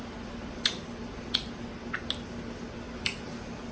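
A person chewing chicken nuggets with the mouth closed, with about five short wet mouth clicks and smacks, over a steady faint hum.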